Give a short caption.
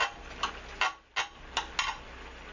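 Knife and fork clicking and scraping against a glass baking dish while slicing a roasted turkey breast.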